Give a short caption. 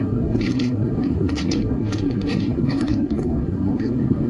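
A cat eating dry kibble, with irregular crunching and chewing throughout. A steady low hum runs underneath.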